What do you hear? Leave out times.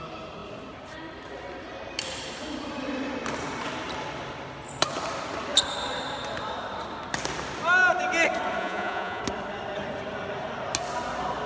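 Badminton rally: rackets smacking the shuttlecock in sharp, irregular hits, echoing in a large hall.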